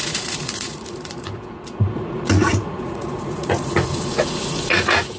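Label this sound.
sizzling butter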